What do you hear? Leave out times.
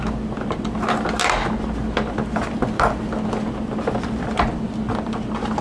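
Rigid clear plastic clamshell packaging being prised apart and handled.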